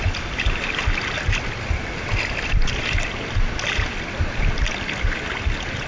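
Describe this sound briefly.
Sea water splashing and lapping against a kayak as it is paddled.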